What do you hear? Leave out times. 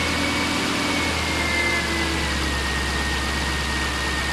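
A 2003 Jaguar XJ8's 4.0-litre V8 idling and revved several times, the pitch sweeping up and falling back to idle, with a thin high whine over the idle. It runs smoothly and healthily.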